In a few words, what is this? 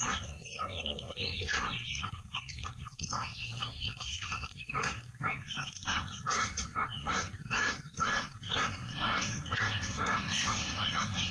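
chickens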